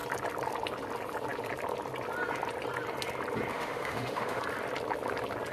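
A pot of stew peas boiling, a steady bubbling with many small irregular pops.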